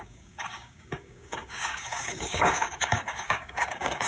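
A hand turning a page of a hardcover picture book: faint rustling and sliding of paper, loudest about halfway through.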